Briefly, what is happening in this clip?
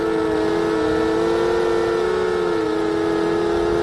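250-size FPV quadcopter's brushless motors and propellers whining steadily as it flies low, heard from the onboard camera.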